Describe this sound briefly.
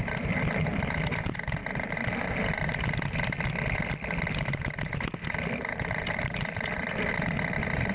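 Fast mountain-bike descent on a dirt trail: wind rushing over the bike-mounted camera's microphone, with the knobby tyre rolling over the dirt and the bike rattling and knocking over bumps.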